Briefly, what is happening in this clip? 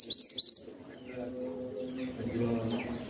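Minivet (mantenan) singing.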